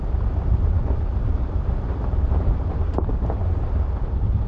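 Van driving slowly over a washboard gravel road: a steady heavy rumble of tyres and suspension over the ruts, with small rattles and one sharp knock about three seconds in. The rough road is shaking the van, rattling its cupboards.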